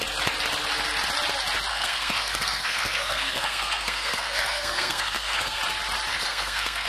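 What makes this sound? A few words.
audience applause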